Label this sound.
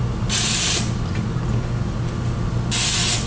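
aerosol spray can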